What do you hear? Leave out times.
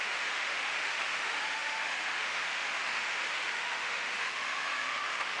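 Arena crowd applauding steadily, with a few faint whistle-like tones.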